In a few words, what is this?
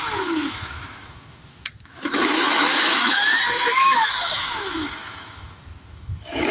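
chainsaw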